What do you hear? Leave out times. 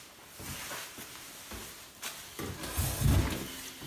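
Eggs and hash sizzling in a small nonstick frying pan.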